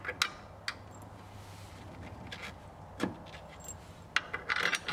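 Short metallic clicks and clinks of strut brace rods and bolts being handled and set into place: a few single clicks, then a quick run of them near the end.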